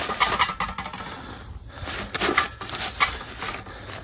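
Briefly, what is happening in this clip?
Dry kindling sticks being handled and dropped into a small homemade metal camp stove packed with crumpled newspaper, clattering and rustling.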